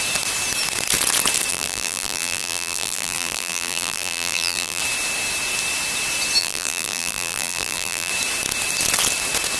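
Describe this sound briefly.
Angle grinder running with a steady high whine and gritty hiss, grinding a newly fitted steel screw flush on a door-latch assembly.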